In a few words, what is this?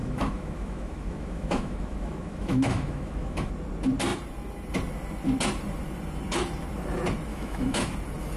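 gearshift actuator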